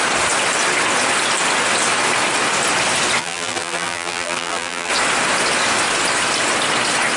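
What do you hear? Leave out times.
Heavy rain falling steadily: a dense, even hiss of rain with scattered ticks of individual drops.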